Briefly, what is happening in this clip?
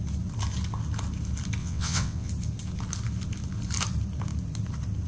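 Plastic toy packaging crinkling and crackling as it is handled, with scattered small clicks, over a steady low hum.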